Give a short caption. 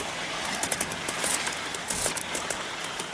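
Ride-on scale train running along the track.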